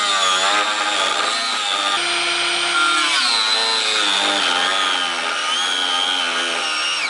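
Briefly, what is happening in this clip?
Parkside PWSA 20-Li C3 cordless angle grinder cutting through ribbed steel rebar with a metal cutting disc: a loud high whine over a grinding rasp, its pitch dipping and wavering as the disc is pressed into the bar.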